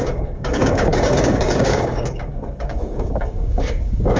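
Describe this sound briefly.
Steel cattle squeeze chute rattling and clanking, a quick irregular run of metal knocks and clicks as the calf held in its headgate shifts against the bars, over a steady low rumble.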